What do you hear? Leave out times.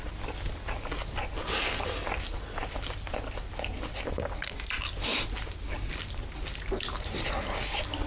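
Close-up eating sounds of a man chewing a mouthful of rice and dal with his mouth, with irregular wet smacks and clicks and a few louder bursts. Fingers squish and mix rice on the plate alongside.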